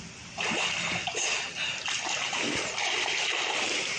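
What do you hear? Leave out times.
A hand sloshing and splashing in shallow stream water as it gropes over the rocky bed for a stone.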